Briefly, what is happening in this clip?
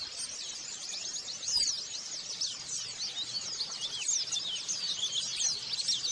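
A flock of white-eyes (pleci) twittering, with many thin, very fast, high chirps overlapping in a continuous chatter.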